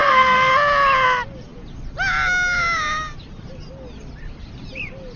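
Caracals, a mother and her kitten, screaming: one long shrill call lasting nearly two seconds, a shorter one about two seconds in, then a few faint short chirps.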